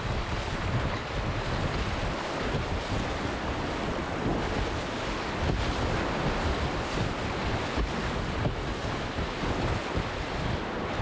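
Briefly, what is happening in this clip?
Whitewater rapids rushing and splashing around a kayak as it is paddled downstream, with wind buffeting the microphone.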